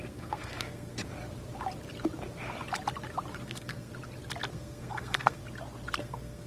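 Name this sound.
water splashing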